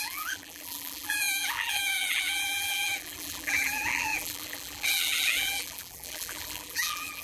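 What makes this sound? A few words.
otter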